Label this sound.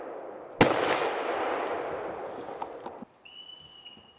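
rifle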